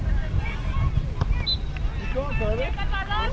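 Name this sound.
voices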